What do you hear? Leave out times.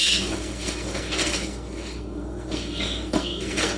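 Light, scattered knocks and rustling of kitchen things being handled while sugar is fetched, with a few short, high chirps between them.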